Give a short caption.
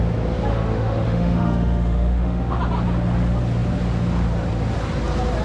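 Engine of a motorized outrigger boat (bangka) running steadily under way, a loud low drone, with water rushing past the hull.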